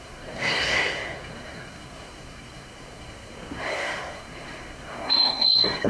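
A woman's heavy breathing during a hard bodyweight exercise: two sharp exhalations a few seconds apart, then louder effortful sounds near the end as the set finishes.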